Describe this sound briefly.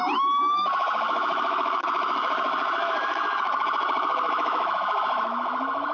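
Several emergency-vehicle sirens sounding together on passing vehicles, mixing slow rising-and-falling wails with rapid yelps.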